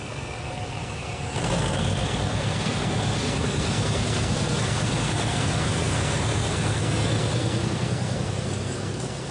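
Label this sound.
train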